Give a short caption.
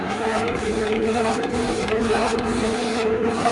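UV flatbed printer running as it prints onto a wooden board.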